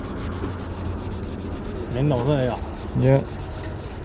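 Steady rubbing, scraping noise of a spinning reel being cranked during a retrieve, with two short vocal sounds from a man about two seconds in and again just after three.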